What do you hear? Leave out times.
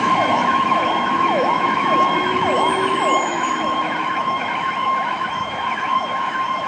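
Fire engine siren on a 2019 Pierce Enforcer pumper responding.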